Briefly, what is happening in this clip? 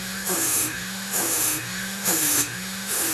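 Dremel rotary tool on a flex shaft with a 120-grit sanding disc, running at low speed and sanding foam board. The motor hums steadily, its pitch swinging with each pass, and a gritty rasp comes on every stroke.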